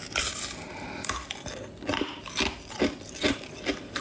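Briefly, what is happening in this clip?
Hard, clear ice crackling and crunching close up in a quick, uneven run of sharp cracks, with ice rubbing and scraping against the fingers.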